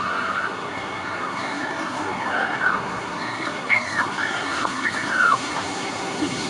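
Braque du Bourbonnais puppies whimpering and yipping, a string of short high whines that bend up and down, the loudest about four seconds in.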